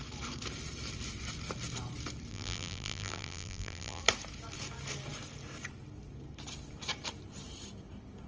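Packaging being torn and crinkled by hand as a parcel is opened, with a sharp click about four seconds in and a few lighter clicks near the end.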